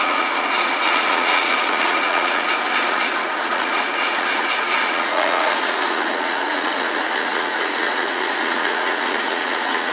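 Drill press running steadily with a brad point bit, boring a shallow flat-bottomed spot into the workpiece.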